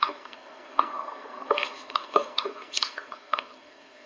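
Fingers kneading and stirring sticky homemade slime in a plastic bowl: faint, irregular squishes and small clicks.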